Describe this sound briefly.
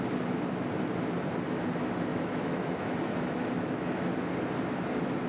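ProJet HD3000 multi-jet 3D printer running as it prints: a steady mechanical whir with a few low, steady hum tones.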